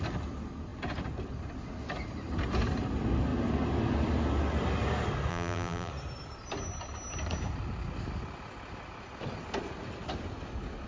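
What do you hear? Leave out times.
Mack LEU garbage truck with a Heil Half/Pack body working a trash route.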